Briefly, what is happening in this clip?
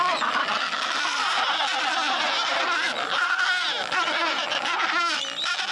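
Adélie penguin colony calling: a dense, continuous din of many overlapping harsh, braying calls.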